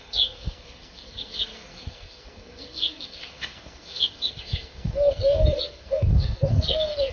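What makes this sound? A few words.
birds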